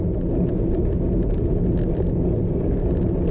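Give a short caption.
Cyclocross bike ridden hard off-road: a steady loud rumble of tyres and frame over rough ground, scattered with small knocks and rattles.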